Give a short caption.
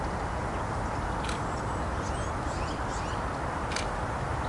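Small birds chirping faintly in the hedgerow over a steady low outdoor background noise.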